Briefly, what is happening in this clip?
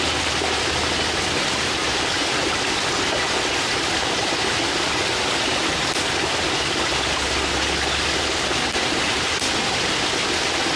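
Small forest creek flowing steadily, a constant rushing and trickling of water.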